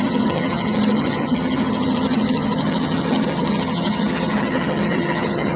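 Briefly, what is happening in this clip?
Stainless soybean skin-peeling machine running steadily, its motor giving a constant hum.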